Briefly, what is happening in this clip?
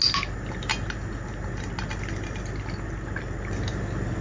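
Ice cubes clinking against glass.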